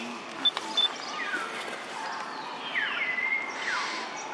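Outdoor animal calls: several short high calls that slide down in pitch, one holding a level note briefly, over a steady background hiss, with two sharp ticks about a second in.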